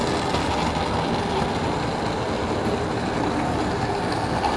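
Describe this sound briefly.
Model train running on layout track: a steady rolling noise of the wheels and the locomotives' motors.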